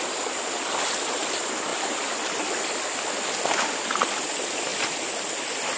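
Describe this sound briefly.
Shallow stream flowing steadily over a rocky bed, with short splashes and knocks now and then from feet wading through the water and over stones.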